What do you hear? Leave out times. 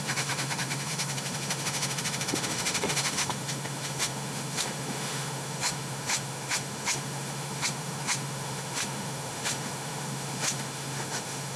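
Sandpaper rasping on a wood carving in long bouts of quick strokes.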